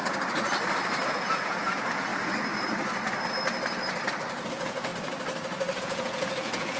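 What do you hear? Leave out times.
Miniature 7¼-inch gauge steam locomotive running along the track, with wheels clicking steadily over the rail joints.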